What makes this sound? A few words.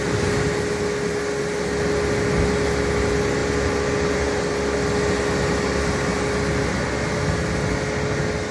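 boat lift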